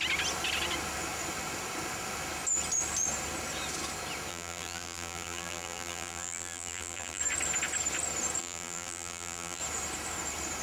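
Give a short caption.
Outdoor ambience of wild birds chirping and trilling, high-pitched and scattered.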